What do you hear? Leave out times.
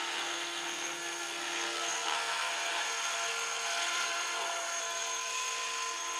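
Radio-controlled model helicopter with a flybarless rotor head in flight.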